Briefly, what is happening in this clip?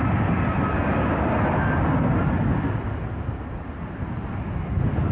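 An F-35B's jet engine running in a low hover as the jet descends to land, a loud steady roar.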